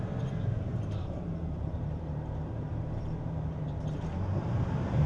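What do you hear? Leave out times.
Inside a moving city bus: a steady low engine and road drone.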